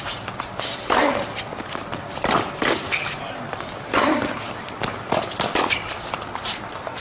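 Tennis point in play on a hard court: sharp racket hits and ball bounces, a second or so apart, with sneakers squeaking on the court surface.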